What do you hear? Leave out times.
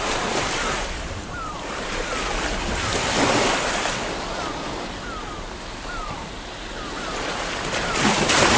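Sea waves washing in repeated swells.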